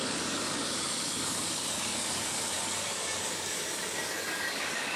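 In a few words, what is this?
freight train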